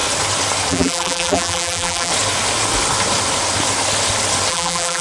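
Raw chicken pieces sizzling in hot oil and onions in the open base of a pressure cooker, a steady frying hiss with a couple of faint ticks about a second in.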